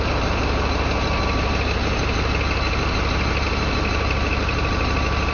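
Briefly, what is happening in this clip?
CAT D11 bulldozer's diesel engine running steadily at idle while its air-conditioning system takes on refrigerant, a deep unbroken rumble with a steady high whine over it.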